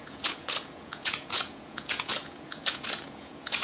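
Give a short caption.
Close-up handling of a small vinyl capsule-toy figure on a metal ball chain: irregular sharp clicks, ticks and crinkles from the chain and the toy's paper party-horn tongue, in several bursts with pauses between.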